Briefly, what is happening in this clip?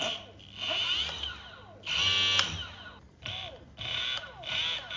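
2000 W 48 V e-bike conversion kit's electric motor, lying loose on the floor with no load, spinning up and down as the twist throttle is turned. It gives a whine that rises and falls in pitch in a series of short bursts.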